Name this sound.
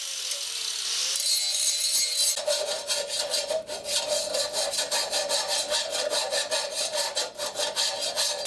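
angle grinder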